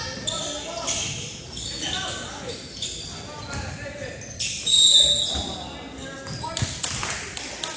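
Basketball game in a large gym: players' voices calling out, sneakers squeaking and the ball bouncing on the hardwood, with the hall echoing. About five seconds in comes a short, shrill high tone, the loudest sound of the stretch.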